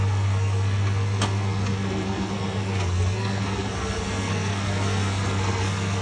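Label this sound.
log loader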